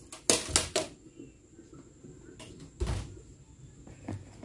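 A few sharp knocks and clunks of kitchenware handled at a stainless steel sink: three quick knocks about half a second in, a heavier clunk about three seconds in, and lighter taps near the end.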